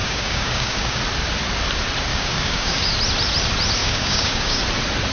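Steady outdoor hiss with a bird singing a quick run of about eight high, rapid notes about three seconds in.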